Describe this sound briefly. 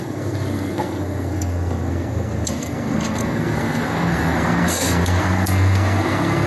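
Metal engine parts clinking and scraping as rocker-arm pieces are handled and fitted into a motorcycle cylinder head.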